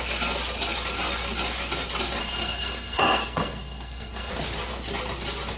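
Wire whisk stirring instant vanilla pudding mix and milk in a glass bowl, a steady scraping and sloshing. A little past halfway comes one sharp clack with a smaller knock just after, as the measuring cup is set down on the counter, and the whisking briefly eases before it resumes.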